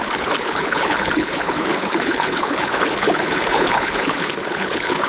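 Shallow, rocky stream running over and between stones: a steady rush and babble of water.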